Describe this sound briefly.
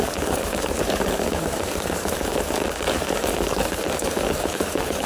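Steady rain falling, a dense, even patter of many drops with no let-up.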